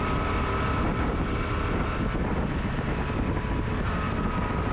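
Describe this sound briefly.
Motorcycle riding along a city road: steady, unbroken engine, tyre and wind noise, with faint whining tones from other traffic drifting in and out.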